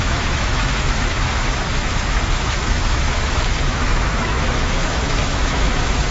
Hidalgo Park, Julián de Obregón, Blvd. Adolfo López Mateos, Industrial, León, Gto., Mexico - Hidalgo Park Fountain
It's a fountain that has a base of about ten meters long by four. There were some people passing by and some cars and buses by the big boulevard where it's located.
I recorded this on Saturday on February 15th, 2020 at 13:57.
I was in front of the fountain for a while, I turned around on my bicycle and stay in front of the fountain a little more time.
I used a Tascam DR-05X with its own microphones and a Tascam WS-11 windshield.
Original Recording:
Type: Stereo
Es una fuente que tiene una base de unos diez metros de largo por cuatro. Había algunas personas que pasaban y algunos automóviles y autobuses por el gran bulevar donde se encuentra.
Grabé esto el sábado 15 de febrero de 2020 a las 13:57.
Estuve frente a la fuente por un tiempo, di la vuelta en mi bicicleta y me quedé un poco más delante de la fuente.
Usé un Tascam DR-05X con sus propios micrófonos y un parabrisas Tascam WS-11.
15 February 2020, 13:57